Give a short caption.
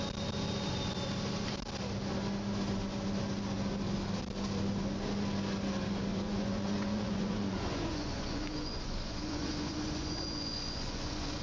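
Volvo B7LA articulated bus with Wright StreetCar body, heard from inside the passenger saloon while driving: the engine and drivetrain run with whines that rise and fall in pitch over a steady hum and road noise.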